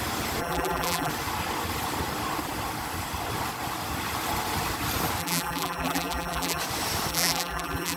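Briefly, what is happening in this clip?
Passenger train carriage running along the track, heard from an open window: a steady rumble of the running gear on the rails.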